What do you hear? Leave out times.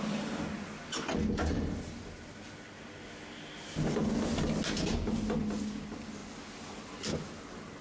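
Mechanical sounds of a DEVE hydraulic elevator car as its controls are worked: several sharp clacks.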